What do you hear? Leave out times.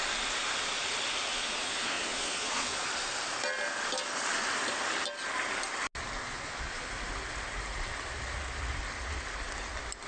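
Steady sizzling hiss of a whole chicken roasting on banana leaves in a hot aluminium pot.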